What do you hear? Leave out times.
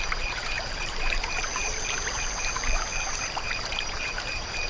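Night ambience of water trickling steadily, with crickets chirping in rapid, even pulses and a constant high insect trill.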